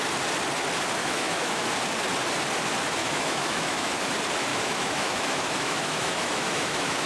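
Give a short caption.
A rocky mountain stream rushing and splashing over boulders: a steady, even roar of fast-flowing water.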